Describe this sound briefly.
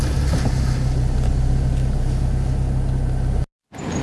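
Car cabin noise from driving slowly on a wet cobbled street: a steady low engine and road rumble.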